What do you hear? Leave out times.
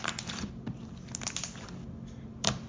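Clear glitter slime squished in the hands and pressed on a countertop: two stretches of crackly squishing.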